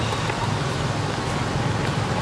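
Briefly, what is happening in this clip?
Steady outdoor background rumble and hiss, like distant traffic, with a few sharp clicks.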